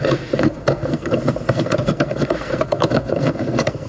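Small handheld electric screwdriver running a screw into the i3's metal floor support panel: a steady motor whir for a couple of seconds from about a second in, with scattered clicks and rattles of the bit on the screw.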